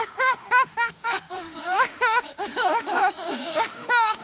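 People laughing and talking in excited voices that swing up and down in pitch.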